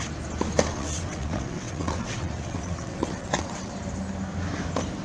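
Tennis rally on a clay court: sharp pops of racket strikes and ball bounces every second or so, the two loudest hits about half a second in and near three and a half seconds in.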